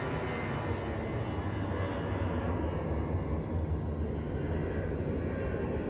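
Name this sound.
airplane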